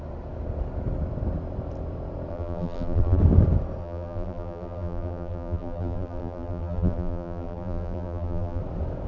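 Honda Forza 350 scooter's single-cylinder engine running steadily while riding, under a low rumble of wind and road noise, with a louder rumble about three seconds in.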